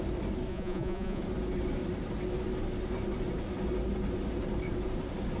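Small water-driven turbine and generator running steadily: a loud, even machine hum with a constant tone, under the rush of the water driving it.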